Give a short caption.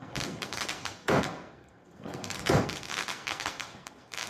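A 25-shot crackling firework cake firing.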